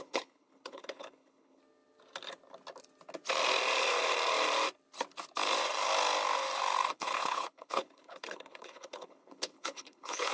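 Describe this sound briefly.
Handheld electric drill drilling holes through small spacer pieces. It runs in several bursts.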